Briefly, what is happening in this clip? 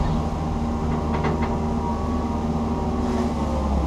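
Komatsu PC160 hydraulic excavator running under load, heard from inside the cab.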